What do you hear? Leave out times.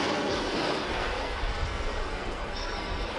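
Gulls calling over the steady wash of surf.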